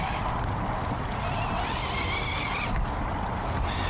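RC rock crawler's electric motor and gears whining in spurts as it climbs a slippery slope, the whine wavering in pitch and strongest about two seconds in. Under it runs a steady rush of water from a small stream.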